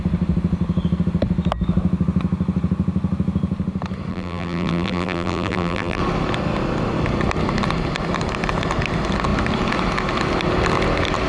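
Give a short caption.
Honda PCX150 scooter's single-cylinder engine running at low speed with an even pulse.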